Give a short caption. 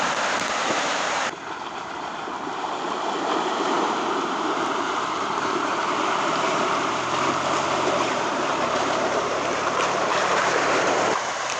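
Ford Bronco Everglades SUV driving through a flooded mud trail in the rain.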